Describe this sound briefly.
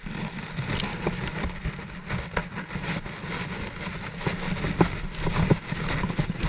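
Wind buffeting the microphone: a low rumble that rises and falls in gusts, with scattered short clicks and knocks throughout.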